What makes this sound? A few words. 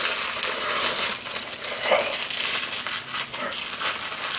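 rustling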